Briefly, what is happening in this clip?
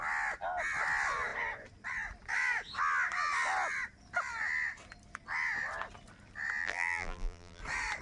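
A large flock of house crows cawing loudly, many calls overlapping in a constant, harsh chorus with brief lulls, as the birds squabble over food.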